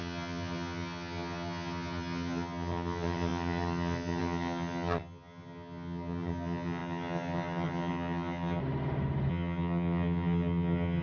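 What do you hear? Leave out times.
Semi truck's diesel engine idling steadily.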